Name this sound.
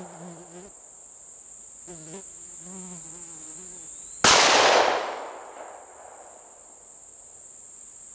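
shotgun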